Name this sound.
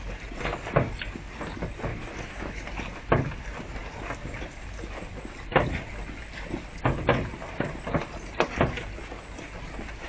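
rooster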